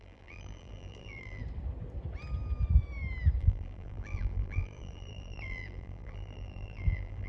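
A bird calling over and over: clear calls of up to a second each, most ending with a drop in pitch, then a quick run of short notes near the end. Under them a low rumble and a few dull knocks.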